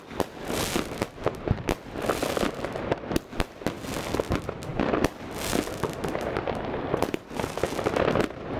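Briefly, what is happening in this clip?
Spring Wind 100-shot firework cake firing its finale salvo: a rapid, unbroken string of shots and bursts, one close on another, with glittering stars popping overhead.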